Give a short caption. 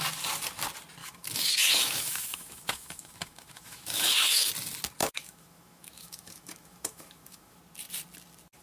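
A sand-art sheet being worked by hand: a pick scratches and peels backing paper off the sticky areas with small crackling tears.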